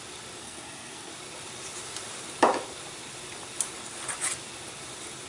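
Light handling noises of a balsa-and-plastic-film model tail being worked by hand at a table, over a steady faint hiss: one sharp tap about two and a half seconds in, then a few soft clicks a second or two later.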